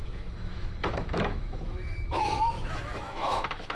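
A door being handled and pulled open, with a few knocks about a second in and a short creak a little past halfway, over a steady low hum that stops as the door opens.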